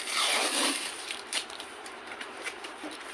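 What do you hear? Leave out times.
Cardboard parcel being opened with scissors and by hand.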